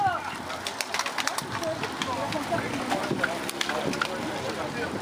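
A pack of racing bicycles setting off at close range: many sharp, scattered clicks from cleats snapping into pedals and from drivetrains, over the chatter of spectators' voices.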